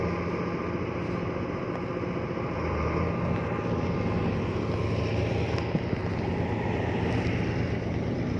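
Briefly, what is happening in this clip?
Diesel engines of heavy earthmoving machines running under load, a steady low drone.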